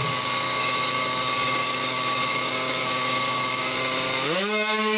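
Drag-racing motorcycle engine in the FFA 350cc class idling steadily, then revved sharply about four and a half seconds in and held at a steady high rev.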